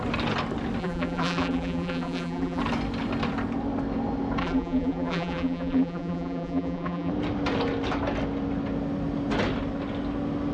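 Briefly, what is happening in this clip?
Excavator's diesel engine running steadily while digging.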